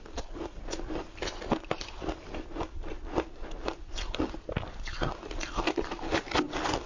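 Crushed ice being chewed, a fast, dense run of crisp crunches picked up close by a collar microphone. Near the end a metal spoon scrapes into the tub of ice.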